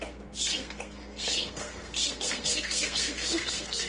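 Orange juice and milk sloshing inside two plastic cups held rim to rim, shaken back and forth in repeated swishes every half second to a second.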